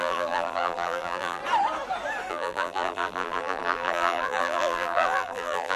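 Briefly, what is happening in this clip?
A group of people laughing and chattering together, many voices overlapping, with a young woman's laughter among them.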